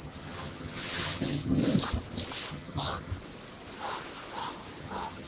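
Steady high-pitched chorus of summer insects. A low thump comes just under two seconds in, and a few faint short chirps follow later.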